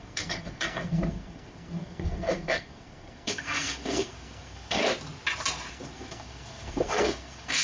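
Handling clicks and knocks at a tubeless tyre and wheel. After a few seconds come several short, sharp hissing bursts, the loudest near the end, as a red can is pointed into the tyre bead before ignition.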